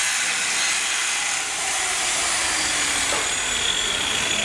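Handheld angle grinder running against a large metal pipe, a steady high grinding noise.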